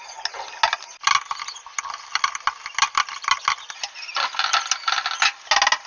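Irregular light clicks and taps from hands working roti dough and handling a tawa, over a faint steady hiss. Near the end the sound shifts to a fuller, lower noise.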